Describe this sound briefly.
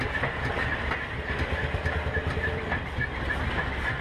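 Engine of a 1928 road roller running steadily with an even, low, rapid beat.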